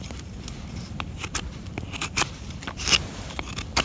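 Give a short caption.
Knife blades shaving and carving a wooden stick: irregular short scraping cuts, some sharper than others.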